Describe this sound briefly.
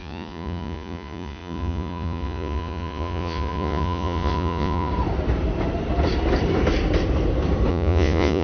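An R142A subway train pulls away, its propulsion giving a rising, stepped whine that settles into a steady high tone.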